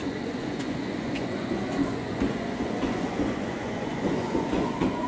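London Underground S7 Stock train running along the platform, its wheels clicking over rail joints. A traction-motor whine rises in pitch over the last couple of seconds as the train speeds up.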